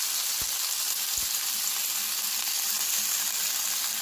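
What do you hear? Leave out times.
Beef sirloin steak and vegetables sizzling in hot oil in a pan: a steady high hiss, with a few faint knocks.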